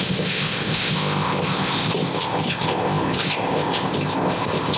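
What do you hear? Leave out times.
Pad thai noodles sizzling in a hot wok while a metal ladle stirs and scrapes them against the pan.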